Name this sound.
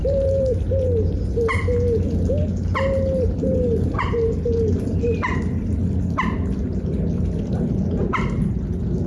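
bird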